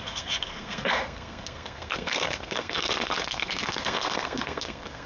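Clear plastic muffin wrapper crinkling as it is handled and opened: a few light clicks, then a dense run of crackling from about one and a half seconds in until near the end.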